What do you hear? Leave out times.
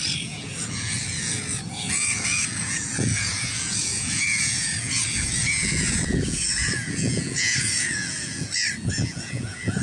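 Breeding colony of black-headed gulls calling, many harsh overlapping calls at once, over a low rumble.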